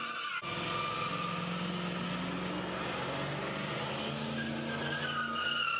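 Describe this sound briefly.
Cars doing donuts.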